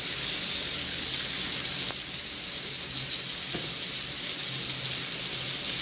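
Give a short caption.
Kitchen faucet running in a steady stream into a plastic tub in a stainless steel sink, filling it with water.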